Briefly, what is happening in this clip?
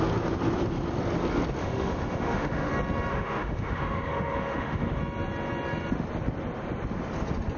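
Road traffic noise heard from a moving vehicle on a city street.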